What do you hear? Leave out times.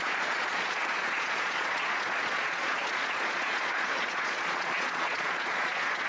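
Audience applauding, a dense, steady clapping that holds at one level without letting up.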